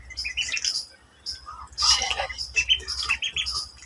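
Ducklings peeping: runs of short, high chirps repeated in quick succession.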